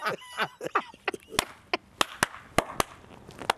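Men's hearty laughter trailing off into breathy gasps, followed by about six sharp knocks or claps spaced over the next couple of seconds.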